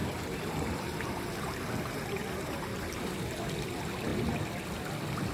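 Steady water noise of river water lapping against a stone quay, with faint small splashes where a dense shoal of mullets churns the surface.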